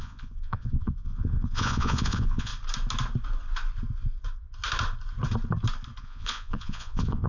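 Irregular footsteps and knocks on wooden floorboards inside a plank-built hut, mixed with the close rustle and scrape of clothing and gear against the body-worn camera.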